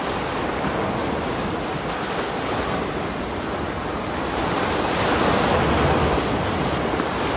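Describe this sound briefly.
Soft ocean waves washing onto a beach.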